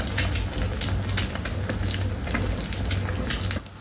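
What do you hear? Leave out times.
An egg deep-frying in plenty of very hot oil, crackling and sizzling with many sharp pops as it crisps.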